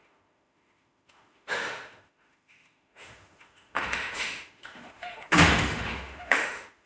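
A series of thuds and knocks: one sharp knock about one and a half seconds in, then a busier run of knocks from about three seconds on, the loudest thud a little past the middle.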